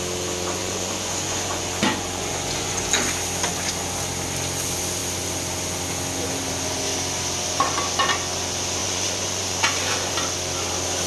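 Steady mechanical hum with a few scattered knocks and clinks of cooking utensils against pots.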